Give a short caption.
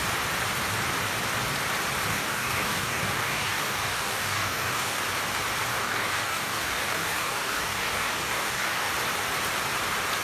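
Steady heavy rain heard from under a roof, falling on the roof and surrounding leaves.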